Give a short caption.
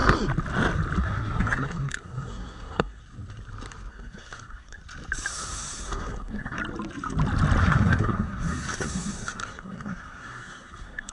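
Scuba diver breathing underwater through a regulator.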